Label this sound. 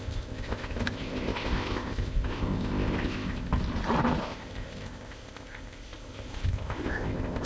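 mountain bike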